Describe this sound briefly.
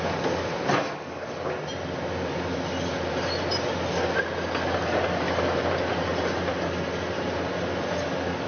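Heavy diesel engine of a Hitachi 870 XXL long-reach demolition excavator running steadily under load.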